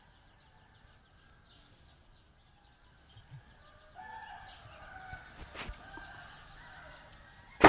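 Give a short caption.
Gunshots cracking out across the town, each trailing off as it echoes.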